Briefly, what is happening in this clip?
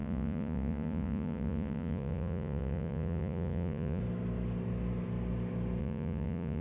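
Steady drone of a ship's engine heard on board.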